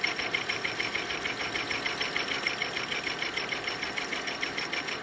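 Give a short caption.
Hole saw turning in a lathe chuck and cutting into a metal pipe fed at an angle under automatic feed: a steady, fast, chattering rasp of the saw teeth on metal.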